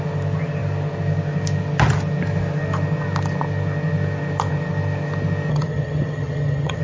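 Steady low mechanical hum with a slow pulse of about three beats a second, broken by two sharp knocks, one about one and a half seconds in and one a little before the middle.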